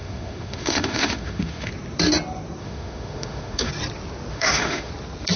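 Eating utensils clinking and scraping against dishes, five short sharp clatters a second or so apart.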